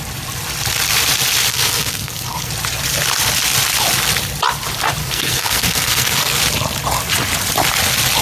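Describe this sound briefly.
English bulldog snapping at splash-pad fountain jets.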